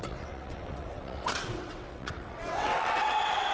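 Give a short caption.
Badminton rally in a full arena.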